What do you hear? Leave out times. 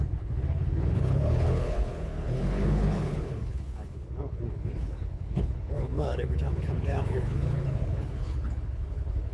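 Side-by-side UTV engine running as it is driven over a rough trail, the engine note swelling and easing several times as the throttle is worked.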